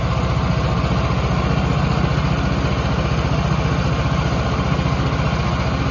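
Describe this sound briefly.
Rima RS31G bandsaw mill's Kohler gasoline engine running steadily while the band blade cuts a 2-inch slab off a maple log.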